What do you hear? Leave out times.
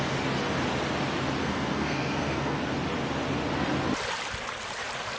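Sea water washing, a steady rushing wash with a low steady hum under it.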